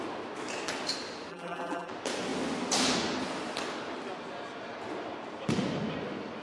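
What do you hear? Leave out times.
Repeated sharp knocks and thuds echoing in a large indoor batting-cage hall, from baseballs striking bats, netting and walls.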